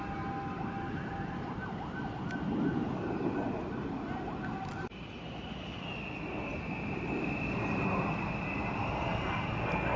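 Sukhoi Su-27/Su-30 fighter's turbofan engines running in flight: a steady high whine over a broad rumble. After a cut about four and a half seconds in, a higher whine sags slightly in pitch and the roar swells near the end as the jet passes low and close.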